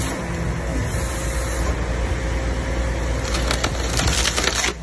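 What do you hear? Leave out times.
A heavy machine's engine and hydraulics working hard as a tree-shear head cuts a log, with several loud cracks of wood.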